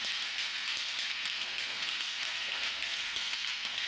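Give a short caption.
Fighting sticks clacking together in rapid, irregular strikes from several pairs at once, over a steady wash of noise.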